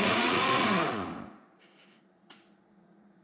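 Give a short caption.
Countertop blender motor run in a short burst on whole peeled bananas with no liquid.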